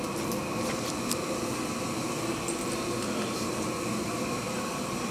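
Steady rumbling rush of the plank-steaming rig as steam is fed into the plastic-wrapped plank, with a few light taps about a second in.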